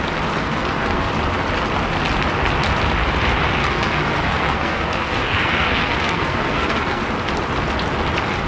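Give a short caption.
Steady rain falling on a rooftop, an even patter of drops with fine ticks throughout, from a library ambience recording.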